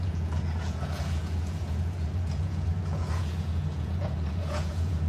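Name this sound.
wok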